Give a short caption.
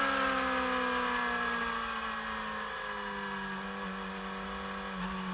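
Sport motorcycle engine heard from a camera mounted on the bike at speed.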